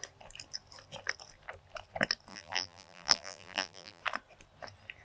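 Close-miked chewing of a mouthful of soft cake coated in chocolate sauce, full of sharp, irregular wet mouth clicks and smacks. The loudest click comes about three seconds in.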